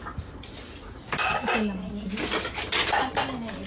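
Ceramic bowls clinking against each other and the box as they are handled and packed, with a few sharp clinks starting about one and a half seconds in and more near the end.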